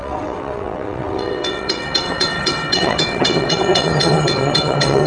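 A train horn sounds a steady chord for about two seconds. Then a railroad crossing bell starts ringing at an even beat, about three strikes a second, over a low locomotive rumble near the end.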